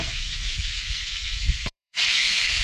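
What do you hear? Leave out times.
Rabbit pieces frying in a skillet, a steady sizzle with scattered clicks and scrapes of a spatula against the pans and a low rumble underneath.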